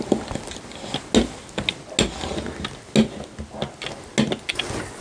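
A hand roller rolled and pressed over model railroad track and turnout to seat them in the adhesive, giving a series of sharp, irregular clicks and knocks, roughly one a second.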